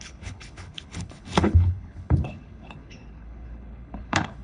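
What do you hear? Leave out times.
Kitchen knife cutting through a raw purple yam (Yapane dam) tuber on a cutting board: a run of small clicks and scrapes as the blade works through.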